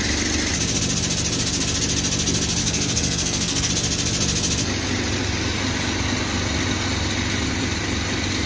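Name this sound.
engine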